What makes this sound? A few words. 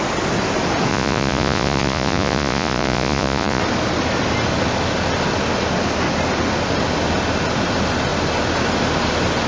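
floodwater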